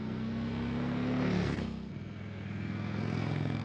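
2019 Indian Chieftain Dark Horse V-twin motorcycle passing close by. The engine note builds to a peak and drops as it goes past, about one and a half seconds in. Then it cuts to a second approach with the engine pulling again.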